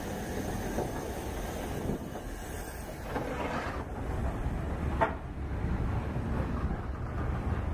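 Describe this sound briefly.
Steam train hauled by an LMS Jubilee class locomotive pulling out and rolling past as its tender and coaches go by. The wheels rumble and clatter on the rails.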